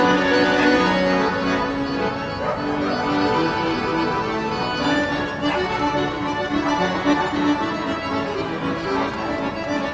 A pesar del clima enrarecido, los primeros días de la cuarentena venían acompañados de una especie de encanto popular. Diariamente, a eso de las 20hs, un vecino tocaba el bandoneón en su balcón. El sonido alcazaba a varias cuadras y sus habitantes/espectadores concurrían desde sus balcones/palcos. El espacio urbano se disponía momentáneamente como un recinto de espectáculos.
Comuna, Argentina, 21 March 2020